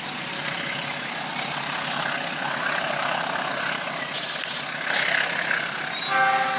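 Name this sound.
train horn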